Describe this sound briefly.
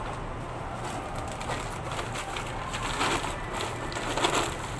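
Popcorn bags rustling and crinkling as they are handled at a counter, over a steady low hum.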